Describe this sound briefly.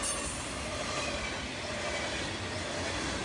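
A mixed freight train's cars (double-stack container cars, autoracks and boxcars) rolling steadily past: continuous wheel-on-rail noise at an even, loud level.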